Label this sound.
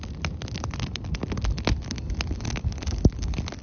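campfire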